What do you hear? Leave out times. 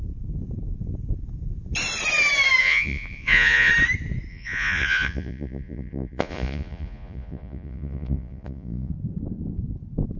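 Stick firework rocket.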